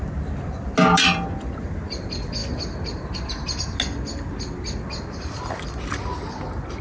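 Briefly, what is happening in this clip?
Metal ladle clinking and knocking against a large metal cauldron and a porcelain bowl while stew is ladled out, with broth pouring into the bowl.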